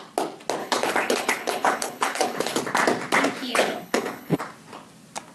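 A small audience applauding by hand, a quick run of claps that thins out and stops about four and a half seconds in.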